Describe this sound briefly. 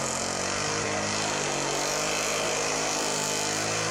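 Quad (ATV) engine revving hard and held on the throttle while spinning doughnuts, its pitch wavering up and down.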